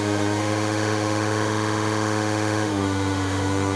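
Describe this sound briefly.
A 52cc Turnigy single-cylinder two-stroke gasoline engine turning the propeller of a giant-scale RC Super Cub in a ground run-up before its first flight.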